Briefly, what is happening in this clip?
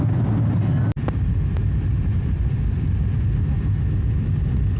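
Steady low rumble of airliner cabin noise in flight: engine and airflow noise heard from a passenger seat.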